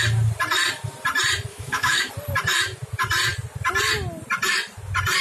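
Female helmeted guineafowl calling: a harsh, grating "kok" repeated about twice a second.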